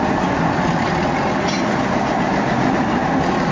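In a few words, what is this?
diesel locomotive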